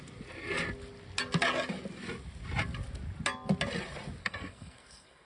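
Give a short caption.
Long metal ladle stirring mutton in a large metal cooking pot: sizzling.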